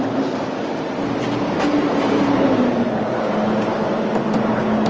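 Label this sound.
car door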